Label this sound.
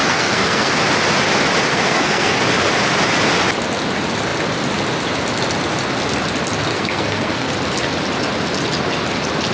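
river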